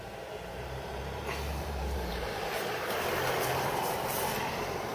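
A passing motor vehicle: a low rumble and road noise that swell to a peak near the end and then begin to fade.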